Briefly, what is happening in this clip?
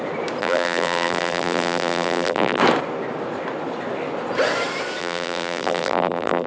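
Cordless drill/driver run in four short bursts against the old birdhouse frame.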